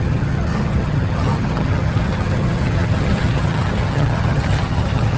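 Classic car engines running at low speed as cars move slowly around a car park: a steady low engine hum.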